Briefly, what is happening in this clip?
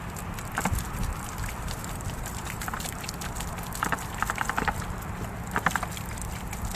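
Wind rumbling on the microphone.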